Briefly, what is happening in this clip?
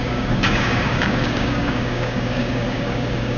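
Steady hum of an ice arena's ventilation with indistinct talk from a hockey team huddled at the boards, and a few sharp clicks.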